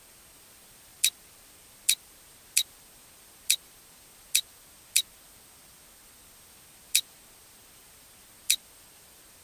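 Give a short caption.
Computer mouse clicking.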